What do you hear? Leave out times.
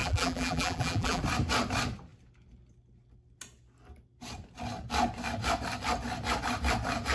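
Hand hacksaw cutting through a metal bar in steady back-and-forth strokes, stopping briefly several times.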